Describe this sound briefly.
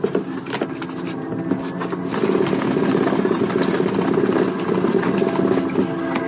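Microfiber cloth buffing the wax-polished, wetted leather toe of a Crockett & Jones shoe in quick rubbing strokes, the shine-buffing stage of a wax polish.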